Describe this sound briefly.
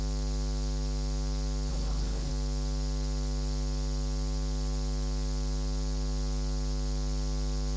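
Steady electrical mains hum with a stack of evenly spaced overtones and a faint hiss, unchanging throughout; an empty court with no play going on.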